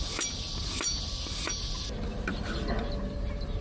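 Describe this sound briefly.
Knife chopping a garlic clove on a wooden cutting board.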